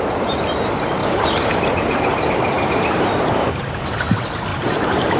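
Fast river water rushing over stones in a steady hiss, with small birds chirping in quick high trills above it. The water noise dips briefly a little after the middle.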